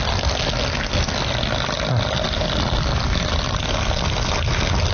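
Hailstorm: strong wind buffeting the microphone in a steady low rumble, with a fine, continuous patter of falling hail.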